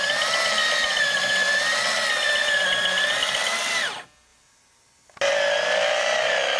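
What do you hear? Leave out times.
Small electric motor and plastic gears of a BMW R90S clear-plastic engine model kit running, giving a steady whine whose pitch wavers up and down. The builder painted the transmission gears and feels they move poorly.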